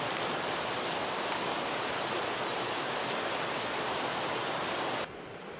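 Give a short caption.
Steady rush of river rapids, an even noise with no break.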